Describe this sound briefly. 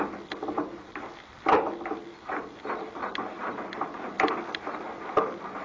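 Irregular clicks and knocks from hands working a cold laminating machine while its pressure knobs are turned down onto the rollers.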